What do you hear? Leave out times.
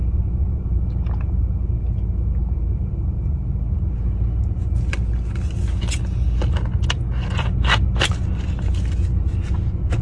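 Steady low hum of a car cabin, likely the idling engine.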